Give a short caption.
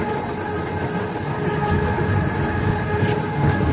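Roller coaster train rolling along its steel track: a steady rumble of the wheels on the rails.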